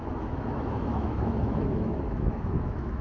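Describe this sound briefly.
Road traffic noise with a vehicle going by.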